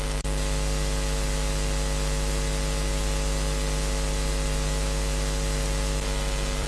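Steady electrical mains hum with a stack of even overtones and a faint hiss, picked up by the narrator's microphone and recording chain. It drops out for an instant about half a second in.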